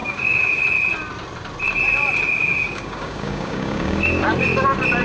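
A marshal's whistle guiding a vintage bonnet bus: two long blasts, then, about three and a half seconds in, a run of short toots about three a second. Under the toots the bus's engine runs as it pulls forward.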